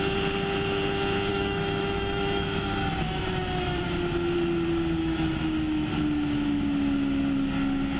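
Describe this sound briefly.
BMW S1000RR's inline-four engine running at high speed with no gear changes.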